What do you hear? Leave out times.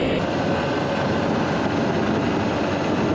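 Vehicle driving along a gravel track, its engine running under a steady noise of tyres on loose stone. The engine tone rises and falls.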